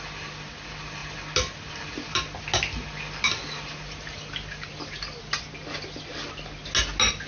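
Metal spoon clinking against a bowl while eating: several sharp separate clicks, the loudest pair about six and a half seconds in, over a faint steady low hum.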